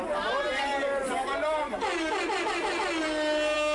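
A man's voice rapping into a handheld microphone, very loud, with other voices chattering around him. In the second half his voice draws out one long note that slides down and then holds.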